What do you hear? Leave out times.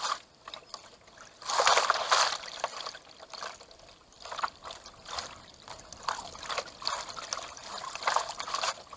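Kayak paddle strokes splashing, with water trickling and lapping close to the microphone, sped up threefold so the splashes come quick and irregular.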